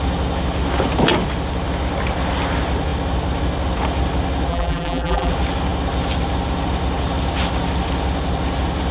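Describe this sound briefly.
Pickup truck engine idling steadily.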